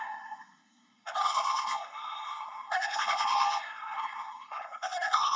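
Common loon calling: a quavering tremolo repeated three times, starting about a second in, with steadier held notes between the bursts.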